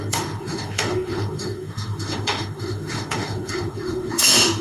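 Chef's knife cutting through set white-chocolate fudge and knocking on a plastic cutting board: four sharp clicks spread over about four seconds, then a louder, brief scrape near the end. A faint, even ticking runs underneath.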